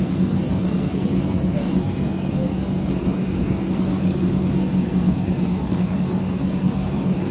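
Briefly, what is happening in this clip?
Steady outdoor ambience: a constant high-pitched insect chorus over a low, steady hum.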